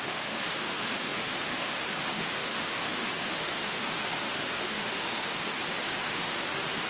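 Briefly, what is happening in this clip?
Kiyomizu Falls, a thin waterfall down a rock face: a steady, even rush of falling water with no change throughout.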